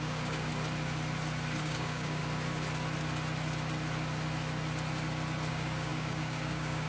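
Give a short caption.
Allis Chalmers 416 garden tractor's Kohler K341 single-cylinder engine running at a steady speed, driving the composter attachment as dry leaves are fed in and shredded. It is a continuous, even mechanical hum with no change in speed.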